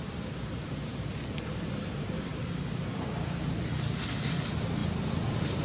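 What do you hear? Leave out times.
Wind rumbling on the microphone outdoors, with a thin steady high whine throughout.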